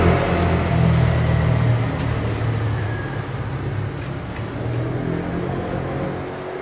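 Low engine rumble of a passing vehicle, fading steadily as it moves away.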